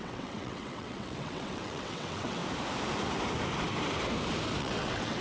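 Ocean surf breaking and washing up onto a sand beach, swelling to its loudest about two-thirds of the way through and then easing off.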